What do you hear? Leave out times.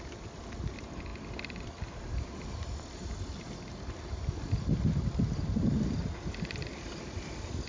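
Bicycle rolling along a paved trail.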